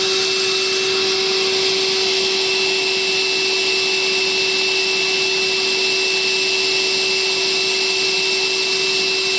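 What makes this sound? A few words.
wet-dry vacuum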